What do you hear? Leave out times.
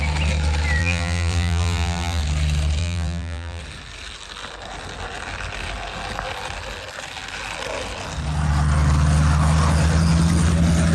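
Model 0-6-0 steam locomotive running along garden railway track, its electric motor and wheels giving a steady low hum.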